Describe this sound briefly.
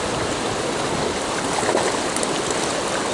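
Steady rush of flowing water, with a few faint ticks and clicks over it.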